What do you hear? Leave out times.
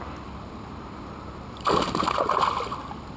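Water trickling and splashing beside a kayak while a hooked fish is played close to the boat.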